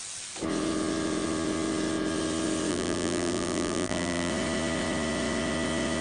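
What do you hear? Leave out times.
Gravity-feed air spray gun hissing steadily as it sprays finish onto wood.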